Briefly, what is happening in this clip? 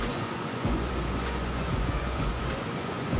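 Shallow rocky stream rushing steadily over rocks, with a few light ticks.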